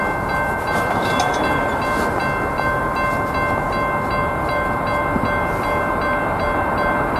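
A CSX empty coke freight train approaching before it comes into view: a steady rumble with several steady high ringing tones held throughout, and a faint fast ticking up high.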